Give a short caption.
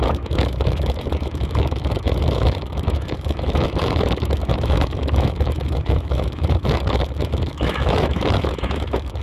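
Wind buffeting the microphone of a camera moving fast along a dirt forest trail: a loud, steady low rumble with constant small knocks and rattles as the camera jolts over the rough ground.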